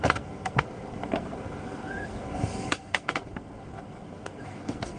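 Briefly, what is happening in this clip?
Scattered light clicks and knocks of hands on equipment and on the camera, over a steady faint electrical hum and hiss.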